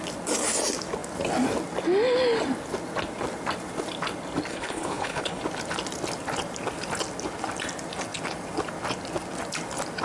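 Close-miked bite into a grilled kielbasa sausage, with a sharp snap about half a second in, then steady wet chewing full of small clicks and smacks. A short hummed "mm" about two seconds in.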